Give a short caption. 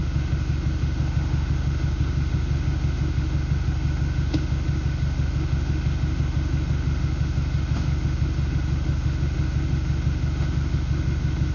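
Truck engine idling steadily, a low, even throb that does not change.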